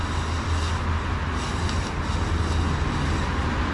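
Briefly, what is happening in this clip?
Road traffic on the street: a steady low rumble.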